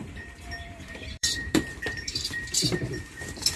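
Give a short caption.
Farm livestock calling.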